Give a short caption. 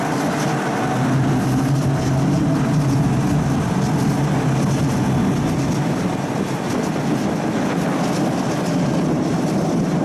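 Electric tram running, heard from inside the car: a steady hum of motors and wheels on the rails, easing off in the later part as it slows for a stop, with a faint high whine over it.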